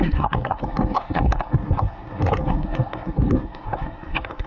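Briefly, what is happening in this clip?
Sound from a snorkeller's action camera in and at the sea: muffled rushing and bubbling water underwater.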